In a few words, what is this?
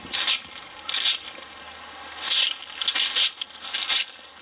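footsteps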